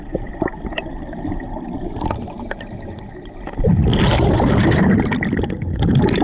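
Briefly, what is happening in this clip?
Scuba diver breathing through a regulator underwater.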